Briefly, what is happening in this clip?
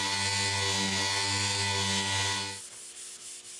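Electric sander fitted with a buffing pad running steadily, with a motor hum and a rushing hiss as it buffs paste wax over a shellac finish.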